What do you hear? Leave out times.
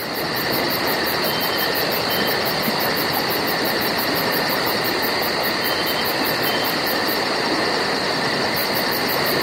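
Steady background chorus of insects chirring, a high, even, unbroken drone with a fast regular pulsing in its upper range.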